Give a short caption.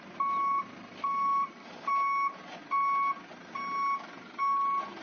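Dump truck's reversing alarm beeping.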